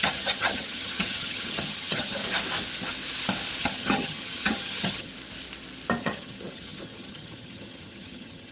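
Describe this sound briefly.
Blanched egg noodles sizzling in oil in a non-stick wok as a wooden spatula tosses and stirs them, with frequent light taps of the spatula against the pan; the noodles are being stir-fried to dry them out.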